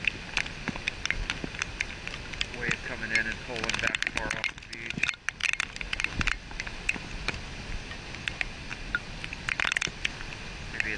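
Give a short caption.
Storm surf washing up a beach as a steady rush, with frequent irregular sharp clicks of raindrops striking the camera.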